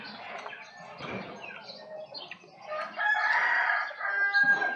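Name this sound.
rooster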